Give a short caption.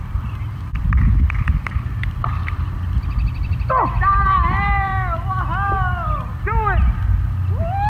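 Wind rumbling on the microphone.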